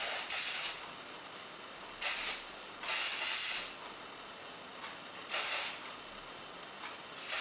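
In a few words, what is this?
hairspray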